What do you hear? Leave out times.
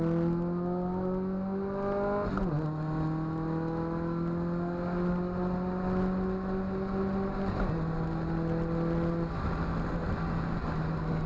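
In-cabin sound of a Nissan 200SX S13's turbocharged CA18DET four-cylinder engine with a 3-inch exhaust, driven hard.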